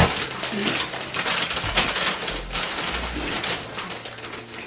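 A crinkly plastic snack bag rustling as a hand reaches into it, with irregular crackling and crunching of Takis rolled tortilla chips. The sharpest crackle comes just after the start.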